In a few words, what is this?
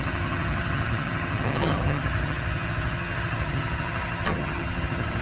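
backhoe engine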